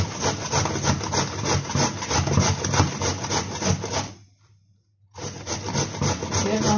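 A carrot being grated on a stainless-steel box grater: rapid, even rasping strokes. The sound cuts out to silence for about a second just past the middle, then the strokes start again.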